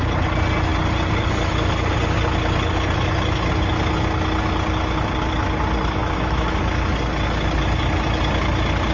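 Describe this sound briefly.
DAF XF 105.460 tractor unit's 12.9-litre PACCAR MX six-cylinder diesel idling steadily.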